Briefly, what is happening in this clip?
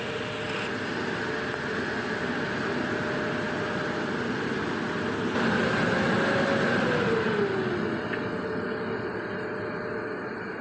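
Eicher Skyline Pro CNG bus chassis's turbocharged engine running steadily.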